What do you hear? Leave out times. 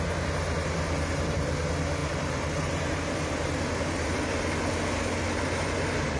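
Diesel engine of a 14. Oktobar TG 120 crawler bulldozer running hard as its blade pushes a heap of soil.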